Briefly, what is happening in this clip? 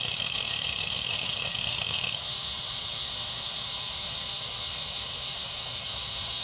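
IBM Travelstar DHAA-2405 2.5-inch hard drive seeking continuously under a seek-test program, a dense steady chatter.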